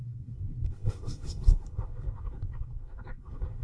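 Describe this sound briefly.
Thick, wet slime paste of Pond's powder and sugar being stirred and pressed in a glass bowl with a silicone brush, making quick sticky squelching clicks.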